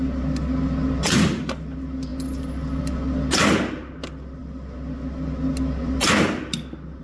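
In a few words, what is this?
pistol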